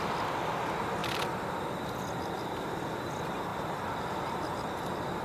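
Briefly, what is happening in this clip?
Distant, steady drone of an approaching NAMC YS-11's two Rolls-Royce Dart turboprop engines on final approach.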